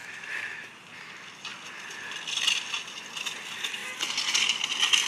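BMX bike rolling across asphalt toward the microphone: a rustling tyre noise with light rattles that grows steadily louder over the last few seconds.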